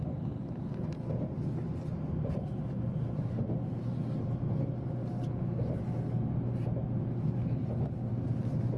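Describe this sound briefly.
Steady cabin noise inside a moving Tokaido Shinkansen car: a continuous low rumble of the running gear and wheels on the rails, with occasional faint clicks.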